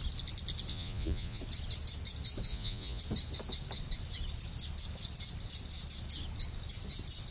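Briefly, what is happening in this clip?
Swiftlet calls used as a swiftlet-house lure sound.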